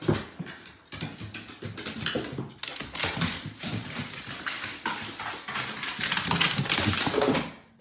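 A dog's claws and paws clicking and tapping irregularly on hardwood stair treads as it goes down the stairs. Near the end a sudden loud sound cuts in.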